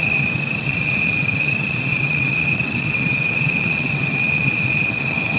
SBG, Camí de Rocanegre - Noche
Paisaje nocturno donde los insectos son los protagonistas con sus incesantes altas frecuencias. Tráfico ocasional desde la cercana carretera de Vic, aullidos de algunos perros solitarios y las siempre puntuales campanadas del reloj.
St Bartomeu del Grau, Spain, 11 August 2011